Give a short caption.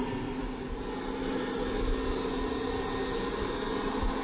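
Compressed-air paint spray gun hissing steadily as it coats a steel door panel, with the air compressor running and a low hum that comes and goes.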